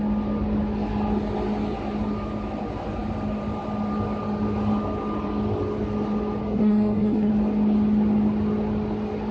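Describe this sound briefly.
Running sound heard inside the motor car of a Seibu 2000 series electric train.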